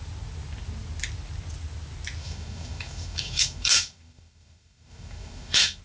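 Sharp metallic clacks from a Colt 1908 Vest Pocket pistol's action being worked by hand: a quick double clack about three and a half seconds in, then a single click near the end, over faint handling ticks.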